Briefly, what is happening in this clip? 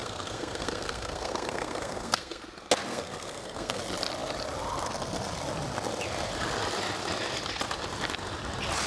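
Skateboard wheels rolling over rough street pavement, a steady gritty noise.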